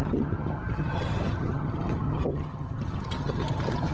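Wind buffeting the microphone as a steady low rumble, with one sharp click about two and a half seconds in.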